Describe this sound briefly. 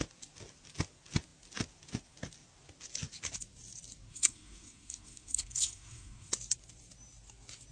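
Ear pick scraping inside an ear canal, heard close up.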